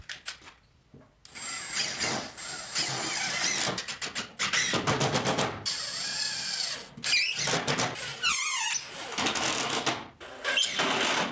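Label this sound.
cordless drill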